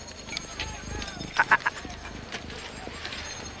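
Market background ambience: a low hubbub with animal calls, and a quick run of three or four sharp chirps about one and a half seconds in.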